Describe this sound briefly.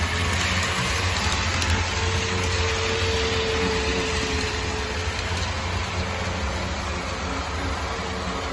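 HO scale model diesel locomotive pulling loaded coal hopper cars along the layout track.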